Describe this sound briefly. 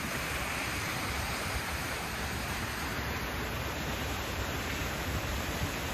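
Steady rush of flowing water from a mountain stream in the wooded valley below.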